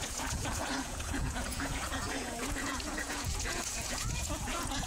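Ducks quacking repeatedly in short calls.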